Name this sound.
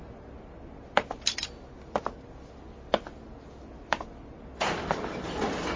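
elevator door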